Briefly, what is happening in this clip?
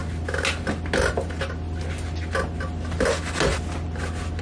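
A few sharp taps and knocks as a fabric-shaded wall sconce is pressed and settled onto adhesive wall hooks, pushed firmly so the hooks stick.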